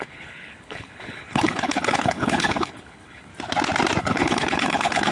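Domestic pigeons' wings clattering in two bursts of rapid flapping as they take off from the ground: a shorter burst about one and a half seconds in, then a longer one about three and a half seconds in.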